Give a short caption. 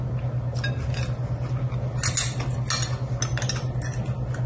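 Light clinks and taps of kitchen utensils against dishes.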